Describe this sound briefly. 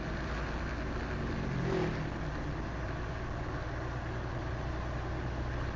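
Western Star truck's Detroit Diesel engine running under load, heard from inside the cab, with road noise. The engine note shifts up and down a few times as the truck is driven through the gears.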